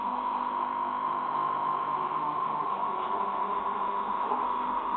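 Steady electrical hum from a CRT television, a buzz of several held tones.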